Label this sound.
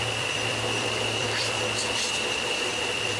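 hum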